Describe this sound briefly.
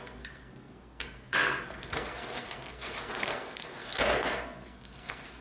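Utility knife blade cutting and gouging through a thick block of black foam, with chunks being torn out.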